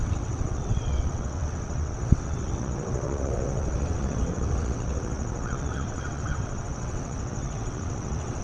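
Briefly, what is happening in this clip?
Outdoor ambience: wind rumbling on the microphone over a steady high-pitched hum.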